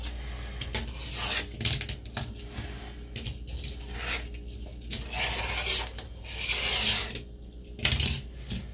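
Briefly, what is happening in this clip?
Small homemade fingerboard clacking on a porcelain sink basin: repeated sharp clicks as the deck and wheels strike the ceramic, with stretches of rolling, scraping hiss in between.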